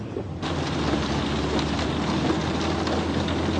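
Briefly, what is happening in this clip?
Rain falling.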